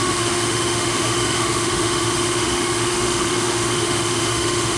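Jeep Wrangler YJ engine idling steadily while it drives its belt-driven onboard air compressor, which is pumping the air tank up toward its 125 psi shut-off.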